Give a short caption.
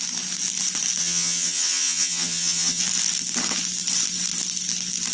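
Stick-welding arc from a buzz-box welder crackling and sizzling steadily over a low hum as a bead is run on steel tubing.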